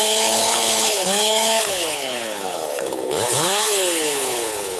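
Gas chainsaw running at high revs. After about two seconds the engine speed falls away, is blipped up once briefly, then falls again toward idle.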